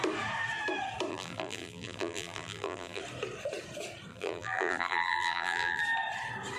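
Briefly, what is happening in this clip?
Chickens clucking in a run of short calls.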